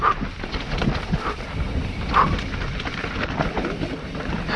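Mountain bike descending a rough dirt trail at speed: tyres rumbling over the dirt with a rapid run of rattles and knocks from the bike, and wind on the helmet-mounted microphone.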